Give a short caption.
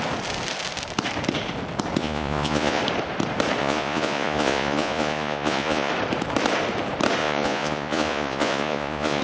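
Fireworks display.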